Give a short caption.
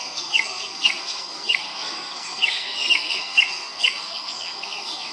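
Outdoor wetland field sound of wild birds.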